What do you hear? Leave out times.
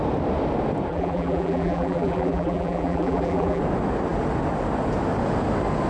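81-740 Rusich metro train running through a station, heard from inside the car: a steady rumble of wheels and running gear.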